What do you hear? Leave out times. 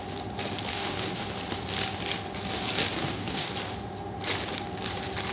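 Plastic packaging wrap crinkling and rustling in irregular bursts as it is pulled off and handled, over a steady background hum.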